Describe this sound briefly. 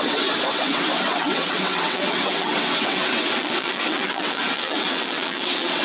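Corn puff snack extrusion line machinery running: a loud, steady mechanical din with a constant hum and a high steady tone over it.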